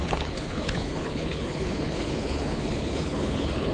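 Steady wind rumbling on the microphone over water sloshing around the kayak, with a few light clicks near the start.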